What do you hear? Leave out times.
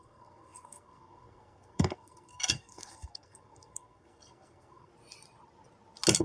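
Eating sounds: soft clicks and mouth noises of biting into and chewing a banana.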